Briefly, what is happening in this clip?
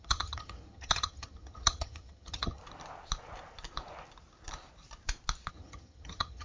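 Hex driver winding the Allen screw of a pistol grip into an AR lower receiver: irregular light clicks and scrapes of the metal tool on the screw and grip. Two louder knocks stand out.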